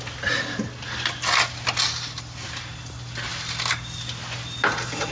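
A few sharp metallic clicks and knocks of a hand tool against a grease-caked drum brake assembly, the loudest about four and a half seconds in, over a steady low hum.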